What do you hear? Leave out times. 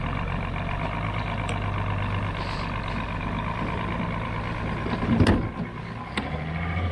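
Outboard motor idling with a steady low hum, the boat moving slowly on calm water.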